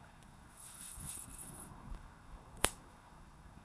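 Fingers working a needle into a small white disc for a homemade floating compass: a light, scratchy rustle for about a second, then one sharp click a little before the end.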